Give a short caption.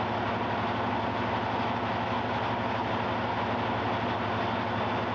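Class 55 Deltic diesel locomotive idling with a steady hum, from its Napier Deltic two-stroke opposed-piston engines.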